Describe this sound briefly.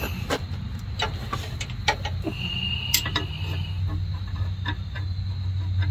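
Scattered light metallic clicks and taps as nuts, bolts and the bottom bracket of a Sumo Springs helper spring are handled and fitted by hand, over a steady low hum.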